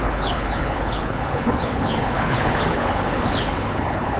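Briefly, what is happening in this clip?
Steady rushing motor noise that swells and fades.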